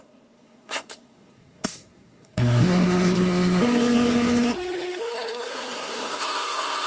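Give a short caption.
Several sharp clinks of steel pieces being handled on a workbench.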